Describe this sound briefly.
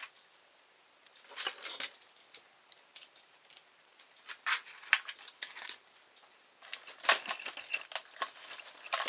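Small scissors snipping through thin, stiff clear plastic blister packaging, in irregular bursts of snips and crackling separated by short pauses, while a propeller is cut from it.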